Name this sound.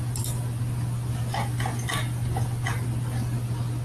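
computer mouse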